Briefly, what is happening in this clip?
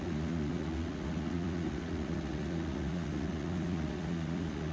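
A houseboat's motor running steadily under way, a continuous low drone with a few steady hum tones.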